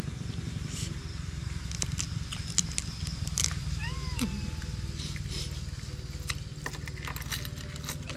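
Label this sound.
cat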